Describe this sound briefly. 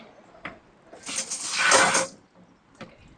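Water spurting from a garden hose in four short bursts at a plastic water container, the last burst the longest and loudest.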